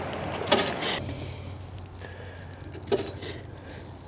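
A steel poker scraping and clanking in the steel firebox of a homemade barrel smoker as the hot coals are stirred, with two sharper clanks about half a second in and about three seconds in, and a faint metallic ring.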